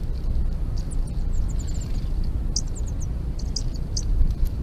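Striated pardalotes calling: scattered short, high chips, with a quick run of about five notes a little before one and a half seconds in, over a faint low rumble.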